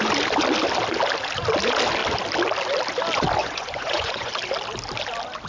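Kayak paddle blades dipping and splashing in river water, with water burbling and gurgling around the hull; the splashing is strongest in the first few seconds and eases off toward the end.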